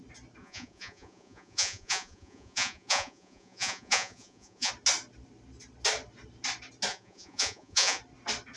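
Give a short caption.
Clothes dryer running: a steady low hum of the motor and drum.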